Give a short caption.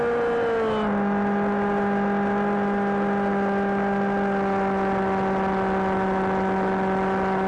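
Brushless motor and propeller of an FPV flying wing, heard from the onboard camera: a steady high-pitched whine over rushing air.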